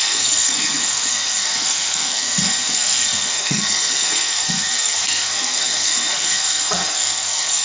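Tap running steadily into a bathroom sink, with short splashes now and then as the face is rinsed with water cupped in the hands.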